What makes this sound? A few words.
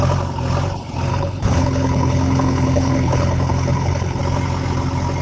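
engine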